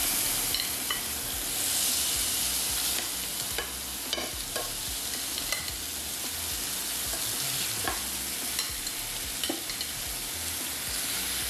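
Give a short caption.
Beef short ribs searing in hot oil in a nonstick skillet: a steady sizzle that grows brighter as more ribs go into the pan. About a dozen scattered sharp clicks from metal tongs knocking against the pan and the meat.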